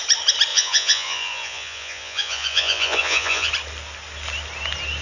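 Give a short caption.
High-pitched wild animal calls.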